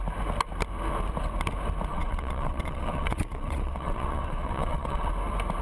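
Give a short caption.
Steady rush and rumble of riding a bicycle through city traffic, heard on a handlebar-mounted camera's microphone, with a few brief knocks.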